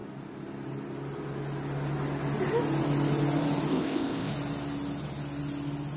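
A motor vehicle's engine running steadily, growing louder over the first few seconds and then easing off, as a vehicle passes.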